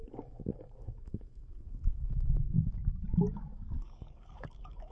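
Muffled underwater rumbling and gurgling of water moving against a submerged camera, with short knocks, easing into lighter water sloshing as it reaches the surface about four seconds in.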